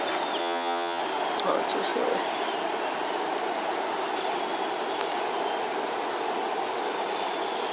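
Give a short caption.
Steady, shrill chorus of insects in forest, a continuous high-pitched rapid trill that never pauses, over a soft, even background hiss.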